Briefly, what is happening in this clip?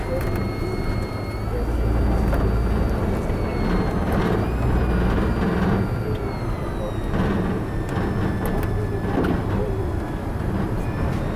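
Tour bus driving in city traffic.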